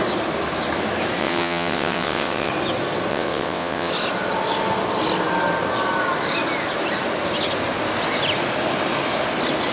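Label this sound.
city ambience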